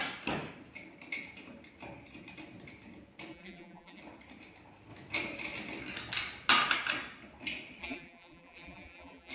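Lug nuts being taken off a Renault Trafic's front wheel, already loosened, with irregular metallic clicks and clinks and a sharper knock about six seconds in.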